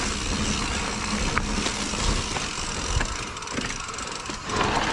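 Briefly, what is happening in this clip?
Mountain bike being ridden along a trail: wind rushing over the microphone and tyre noise on the dirt, with the bike rattling and knocking over bumps. It eases briefly near the two-thirds mark.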